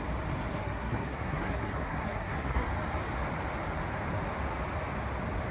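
Mitsubishi Electric VRF outdoor condensing units running with three modules switched on, giving a steady, even rush of fan and machine noise that does not change.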